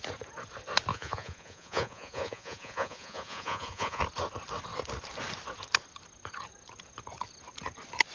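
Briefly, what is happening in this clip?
A yellow Labrador retriever gnawing a raw sweet potato: irregular wet chewing and crunching, with a few sharp, louder crunches as it bites into the firm tuber.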